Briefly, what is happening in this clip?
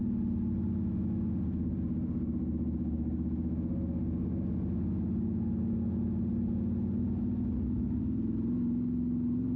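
Dirt late model race car's GM 602 crate small-block V8 running at low speed, heard from inside the cockpit.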